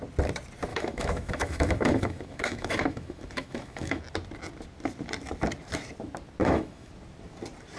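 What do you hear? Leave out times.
A cardboard trading-card collection box being opened by hand and its clear plastic insert handled: irregular scrapes, crinkles and sharp clicks.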